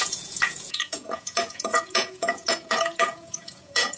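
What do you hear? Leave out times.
Metal slotted spatula stirring in a kadai, clinking and scraping against the pan in two long bouts of quick ringing strikes.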